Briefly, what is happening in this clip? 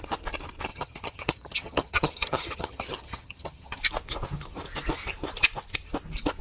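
Close-miked eating of noodle soup.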